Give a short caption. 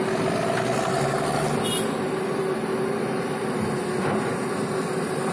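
Komatsu PC195LC crawler excavator's diesel engine running under working load.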